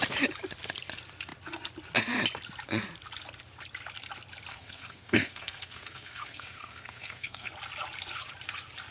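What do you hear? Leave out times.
Muddy water splashing and sloshing as a gold pan is worked by hand in a shallow stream pit.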